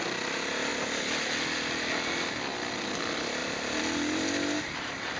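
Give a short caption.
Off-road motorcycle engine running while riding a rough gravel track, its revs rising and falling with the throttle, with a brief louder rev late on.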